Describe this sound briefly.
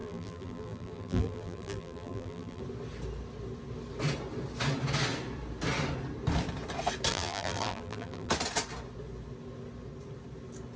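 Kitchen clatter of cookware: a metal baking pan and pots knocked and set down.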